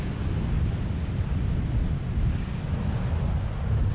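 Wind buffeting the camera microphone, a rumbling noise that rises and falls, over the steady wash of heavy ocean surf.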